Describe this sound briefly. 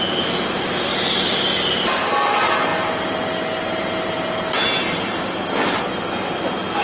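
TIG welding arc on stainless steel.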